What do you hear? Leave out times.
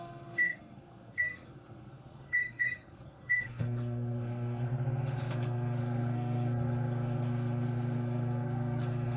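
Microwave oven being started.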